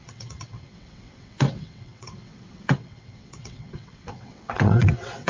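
Computer keyboard keys struck one at a time as a number is typed in, a few separate sharp clicks spread out. A short low voice-like sound comes about four and a half seconds in.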